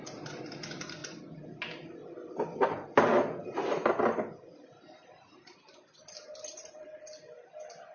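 Small glass bottles and their caps being handled on a stone countertop: clinks, clicks and scraping, loudest in a cluster around three to four seconds in, then a few lighter ticks near the end.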